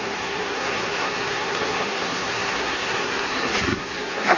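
Hardinge HLV-H toolroom lathe running under cross-slide power feed: a steady hum from the spindle and feed drive. Near the end there are a few brief knocks as a control lever is worked.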